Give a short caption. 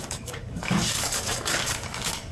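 Paperback book being opened and its paper pages turned and handled: scattered soft rustles and crinkles of paper.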